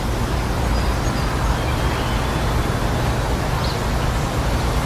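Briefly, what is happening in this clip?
Outdoor ambience: a steady low rumble of background noise with small birds chirping.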